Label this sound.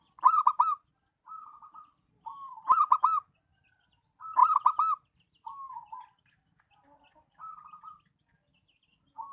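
zebra dove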